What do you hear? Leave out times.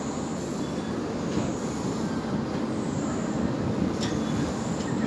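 Steady rumble and rattle of a cement-bag loading conveyor running, with faint short high squeals now and then.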